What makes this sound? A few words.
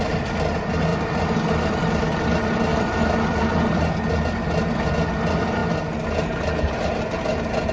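drill press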